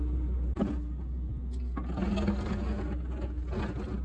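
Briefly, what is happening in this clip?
Sumitomo HA45W asphalt finisher running.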